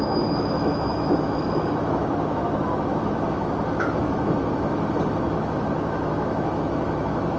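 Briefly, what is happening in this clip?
KiHa 100 diesel railcar rolling over the rails and braking into a station.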